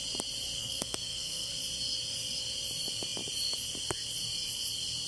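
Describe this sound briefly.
Steady, high-pitched chirring of night insects, with a few scattered light clicks and knocks.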